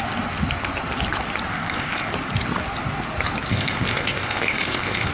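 Two kittens licking and lapping ice cream from a stick: small, irregular wet clicks over a faint hiss, with a louder flurry about three and a half to four and a half seconds in.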